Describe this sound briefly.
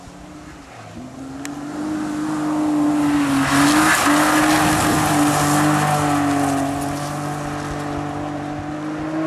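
BMW rally car approaching, passing and driving off on a gravel stage.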